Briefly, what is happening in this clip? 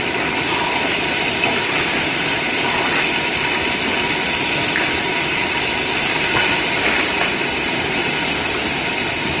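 Carrots and peas cooking in spiced oil and water in an open aluminium pot on the stove: a steady hiss with a few scattered soft pops.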